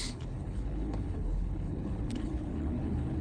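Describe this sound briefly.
Car driving, heard from inside the cabin: a steady low rumble of engine and road noise, with a few faint clicks scattered through it.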